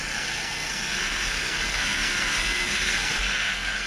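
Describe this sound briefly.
Go-kart engine heard from on board, its pitch rising and falling as the kart accelerates and slows, under heavy wind buffeting on the microphone. A few sudden loud knocks come in the later part.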